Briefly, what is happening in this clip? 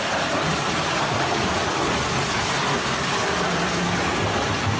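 Horizontal wood grinder running steadily while shredding wooden pallets into chips: a loud, continuous dense noise over a steady low drone.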